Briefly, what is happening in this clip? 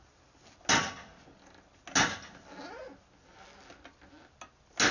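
A long steel bar driven down again and again between an old Firestone tractor tire's bead and its steel rim, breaking the bead loose to knock the tire off the rim.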